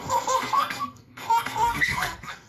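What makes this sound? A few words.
baby laughter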